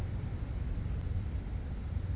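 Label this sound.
traffic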